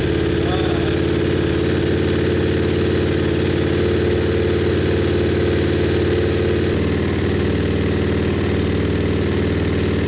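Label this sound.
motorcycle engine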